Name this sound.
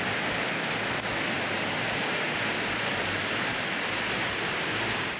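waterfall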